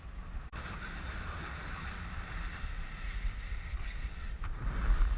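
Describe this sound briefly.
Wind buffeting the microphone of a body-worn camera during a descent on snow, with the hiss of sliding over the snow.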